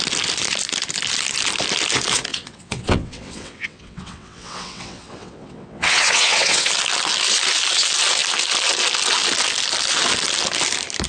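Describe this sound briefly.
Foil trading-card pack wrappers crinkling and tearing as packs are ripped open and cards pulled out, in long stretches broken by short pauses. About five soft knocks come in between, as cards are tapped or set down on the table.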